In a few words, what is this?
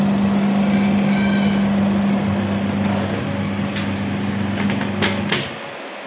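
washing machine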